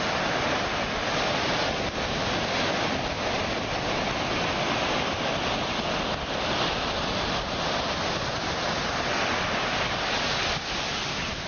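Ocean surf breaking and washing in, a steady wash of noise, with wind rumbling on the microphone.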